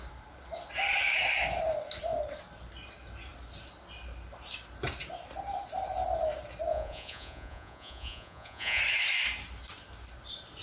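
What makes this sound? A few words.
dove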